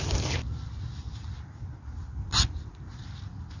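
Nylon fabric rustling as a stuff sack is worked over the end of the tarp's stick pole, with low wind rumble on the microphone. One short, sharp noise about two and a half seconds in.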